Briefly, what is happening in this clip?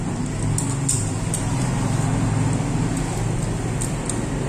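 Light metallic clicks and taps as a stainless-steel nozzle is handled and fitted onto a hot air gun's barrel, a few scattered clicks over a steady low hum.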